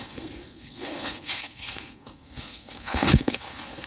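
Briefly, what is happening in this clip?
Bamboo shoots being snapped off by hand amid rustling of dry bamboo leaves: a few sharp cracks.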